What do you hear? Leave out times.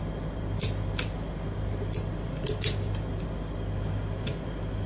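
Lock pick and tension wrench working the pins inside a Mul-T-Lock padlock's core: scattered small sharp metallic clicks.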